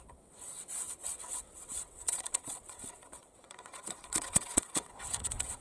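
Loading a percussion smoothbore muzzleloader: flax-fibre wadding worked down the muzzle over the black-powder charge, with irregular scraping and rubbing and sharp taps, loudest in a quick cluster of taps past the middle.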